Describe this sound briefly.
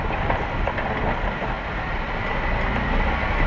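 Vehicle driving over rough ground: a steady rumble with scattered rattles and knocks.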